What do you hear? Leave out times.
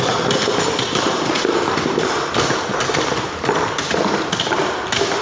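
Hand-pushed mechanical walking sculpture clattering across a wooden floor.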